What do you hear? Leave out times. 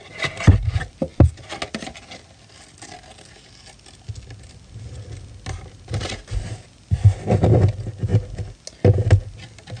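Scissors snipping and trimming a card tab, with rustling and rubbing as the card is handled and turned on a wooden table.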